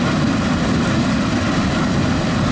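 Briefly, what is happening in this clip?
Claas Lexion 460 combine harvester running steadily while cutting oilseed rape: a constant, even drone of the engine and threshing machinery.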